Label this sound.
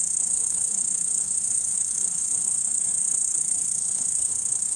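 cricket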